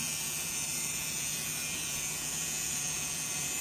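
Electric tattoo machine running with a steady hum.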